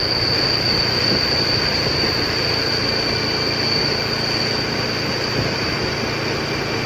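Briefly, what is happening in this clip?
Engine and tyre noise from a vehicle driving steadily along a smooth asphalt road, with a steady high-pitched tone over it.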